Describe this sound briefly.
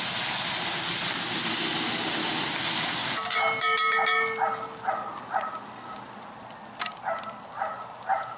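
Raw chicken breast sizzling loudly as it fries in a hot cast-iron skillet over a wood campfire.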